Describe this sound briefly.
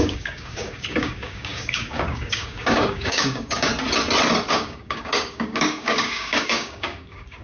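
Close-up eating sounds: wet chewing and slurping of rice and soup, with many short clicks of spoons and chopsticks against the bowls.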